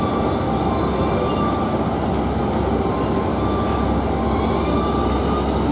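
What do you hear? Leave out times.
Trains at a station platform: a steady rumble and hum of train machinery, with a few faint steady high tones over it.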